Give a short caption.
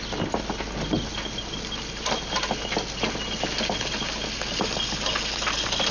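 Horse-drawn cart coming closer on a wet dirt road.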